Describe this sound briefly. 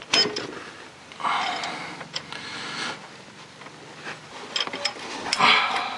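Scattered light metal clicks and scraping as a brake cable clevis and pin are worked by hand onto their bracket at a golf cart's rear axle, with a few soft rubbing noises between.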